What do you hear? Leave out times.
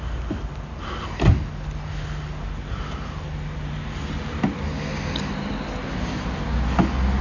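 A motor vehicle passes along the street.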